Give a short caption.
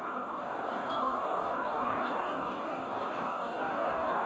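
Birds chirping repeatedly in short calls over a steady, far-off rushing noise.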